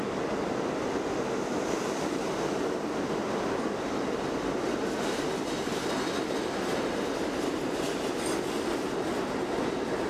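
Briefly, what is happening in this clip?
Budd R32 subway train running along the platform track with a steady rumble of wheels on rail.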